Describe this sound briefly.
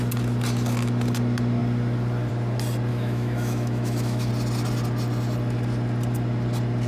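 A steady low electrical hum from a kitchen appliance, with light scrapes and soft clicks as slices of sausage are slid off a paper plate into a stainless steel thermos.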